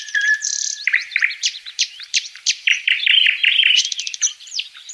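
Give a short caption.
Blue tit nestlings begging in a nest box.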